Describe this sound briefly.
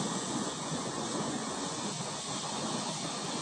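Rough-sea ambience: a steady rumble of choppy water and wind.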